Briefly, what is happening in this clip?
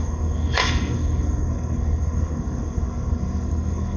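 Legacy 1000 break-barrel air rifle being fired and handled outdoors.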